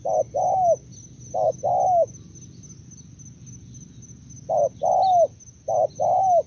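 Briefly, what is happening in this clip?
A dove cooing.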